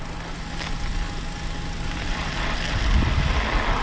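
Riding noise of a fat-tyre e-bike on an icy, snow-covered road: a steady low rumble of wind on the microphone and tyres on the ice, with a faint steady motor whine that fades out about three seconds in.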